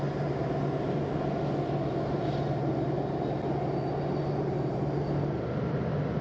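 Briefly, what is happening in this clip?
Boeing 787-10 airliner's Rolls-Royce Trent 1000 turbofans running at taxi power as it rolls across the apron: a steady low hum under a broad rush of jet noise.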